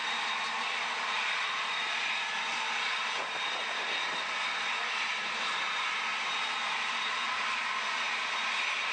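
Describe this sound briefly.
Jet airliners' turbofan engines running at taxi power: a steady, even jet noise with a constant high whine held on one pitch.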